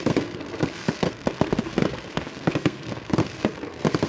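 Fireworks display in a dense barrage: bangs of launches and bursting shells come several a second, overlapping, over a continuous crackle.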